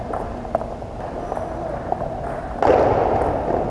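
Table tennis ball and paddles: a few faint ball ticks, then a sharp loud knock nearly three seconds in that rings on in the large gym hall.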